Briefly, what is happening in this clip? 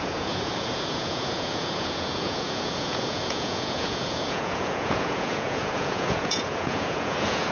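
Nylon hammock and tarp fabric rustling as they are taken down and stuffed away, over a steady outdoor hiss.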